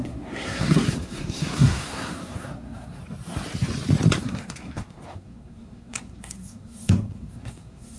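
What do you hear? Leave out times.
Handling noises.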